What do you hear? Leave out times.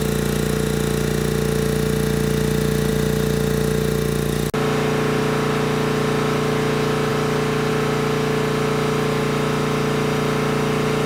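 Tanabe H-74 two-stage reciprocating marine air compressor running steadily under load, pumping up an air receiver.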